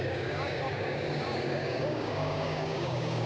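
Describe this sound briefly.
A pack of dirt late model race cars with 602 crate V8 engines running at racing speed around a clay oval, a loud steady blend of many engines.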